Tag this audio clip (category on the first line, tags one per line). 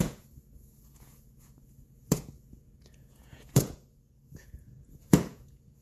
Sound effects > Human sounds and actions
fight
glove
hit
foley
Phone-recording
boxing-glove
boxing